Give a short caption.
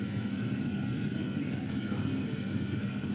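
A loud, steady hum and rushing noise with a constant low drone that runs unchanged, with no clear speech over it.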